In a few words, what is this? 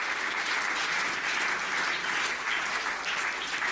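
applause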